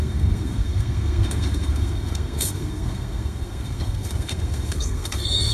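A newly hatched pigeon squab gives one short, thin, high peep near the end, over a steady low rumble and a few faint clicks.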